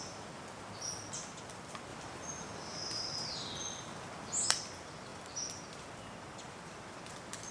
Olema Valley forest ambience
dripping tree sounds in the quietude of Olema Valley near Point Reyes